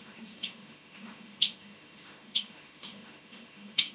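Close-miked, open-mouthed chewing of a mouthful of rice and curry, with sharp wet lip smacks about twice a second. The loudest smacks come about one and a half seconds in and near the end.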